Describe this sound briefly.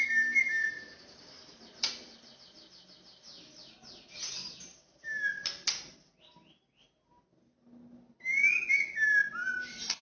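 White-rumped shama singing.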